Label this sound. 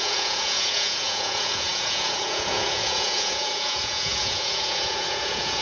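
angle grinder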